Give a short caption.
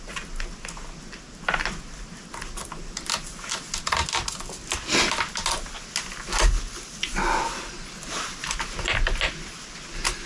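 Chainsaw chain clicking and rattling against the guide bar as it is worked around the bar by hand: a long run of irregular, sharp little metal clicks.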